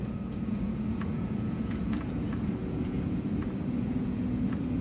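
Airbus A320neo turbofan engines heard from the cabin over the wing: a steady roar with a hum that rises slightly in pitch about three seconds in. A few faint clicks sound over it.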